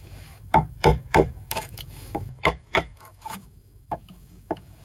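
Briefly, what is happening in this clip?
Bamboo being chopped: sharp, ringing strokes in quick bursts of three to five, with short pauses between bursts.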